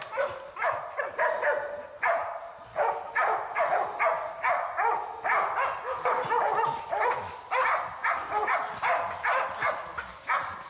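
Hog dogs barking in rapid, repeated barks, about two or three a second, while they hold hogs at bay. The barking stops shortly before the end.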